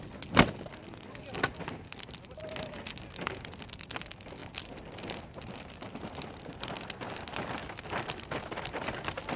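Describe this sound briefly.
Fire of burning painted canvases crackling and popping densely.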